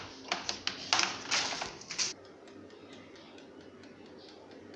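Sharp plastic clicks and rattles of an air fryer's power cord and plug being handled and pulled, for about two seconds, then faint regular ticking.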